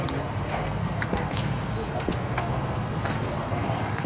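Many people's footsteps clicking irregularly on a paved walkway, over a crowd's murmur of voices and a steady low rumble.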